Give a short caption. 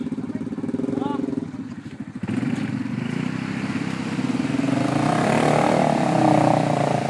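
Four-wheeler engines running and revving in a mud hole.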